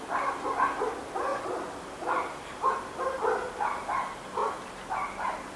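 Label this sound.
dog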